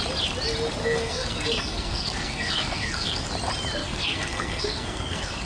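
Birds chirping in quick, short, falling notes over a steady rushing hiss, with a brief held tone in the first second and a half.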